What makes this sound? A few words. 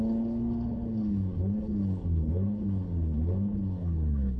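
car engine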